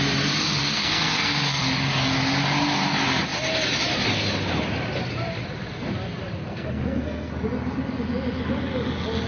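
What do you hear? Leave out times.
A modified John Deere 4850 pulling tractor's diesel engine running at full load as it drags the weight sled, holding a steady note.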